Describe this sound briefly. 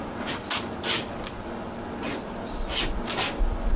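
A cat scratching and raking its paw through granular litter in a plastic litter box, burying its droppings.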